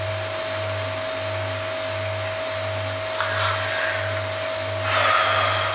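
A steady high-pitched hum over a low hum that pulses about one and a half times a second, with faint rustling from the tarot deck being handled about three and a half and five seconds in.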